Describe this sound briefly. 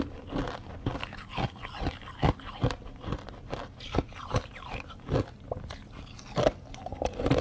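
Close-miked biting and chewing of freezer frost and reshaped frozen ice.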